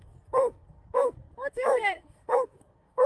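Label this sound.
dog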